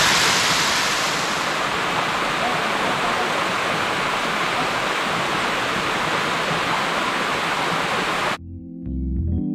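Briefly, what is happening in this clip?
Water cascading over a rock in a small river waterfall, heard close up as a steady rushing splash.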